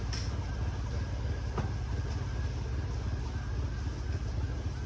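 Steady low rumble throughout, with a couple of faint light clicks of hands and tools on the engine's cylinder head.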